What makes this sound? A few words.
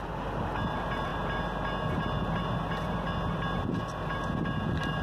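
crossing bell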